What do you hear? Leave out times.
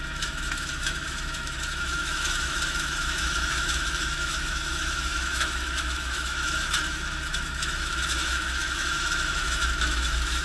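Valtra A95 tractor's diesel engine running steadily, driving the Woods BB84X single-spindle rotary cutter through its PTO while mowing brush, with a steady high whine over the engine's low note.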